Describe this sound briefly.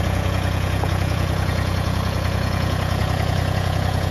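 Massey Ferguson GC1705 sub-compact tractor's three-cylinder diesel engine running steadily at low speed, with an even, unchanging drone.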